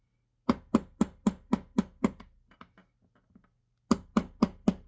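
Small hammer tapping a 1/16-inch punch against the steel ejector retaining pin of a Remington 700 bolt to drive the pin out. There are two runs of quick, even taps, about four a second, with a pause of about a second and a half between them.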